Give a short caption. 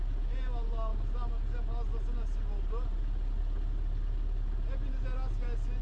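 Small wooden fishing boat's inboard engine idling with a steady low hum, with scattered short gliding calls over it.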